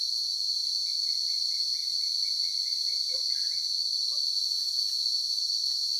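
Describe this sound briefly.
A steady, high-pitched chorus of insects that never lets up. Faint rustling of footsteps through leafy undergrowth comes and goes beneath it.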